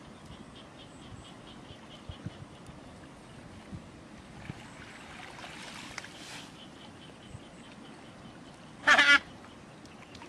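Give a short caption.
Shallow muddy water sloshing and splashing as hands pull weeds and sticks out of a small channel.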